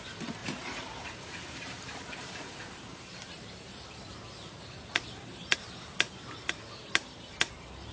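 Hot frying oil sizzling softly in a pan as fried potato snacks are lifted out with a wire spider skimmer. Later, six sharp taps about half a second apart: the skimmer knocked to shake off oil.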